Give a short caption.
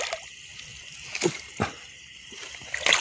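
A hooked catfish thrashing and splashing at the water's surface as it is pulled in on a set line. The splashing comes in irregular bursts.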